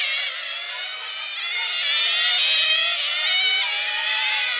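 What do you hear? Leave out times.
Several 1/10-scale nitro touring cars racing, their small two-stroke glow engines running at high revs in a high-pitched whine. The pitch climbs again and again as the cars accelerate out of corners and drops as they lift off, with several engines overlapping.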